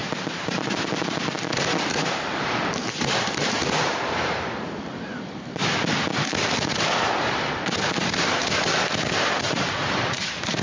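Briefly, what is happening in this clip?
Aerial firework shells bursting in rapid succession, a dense barrage of bangs and crackling.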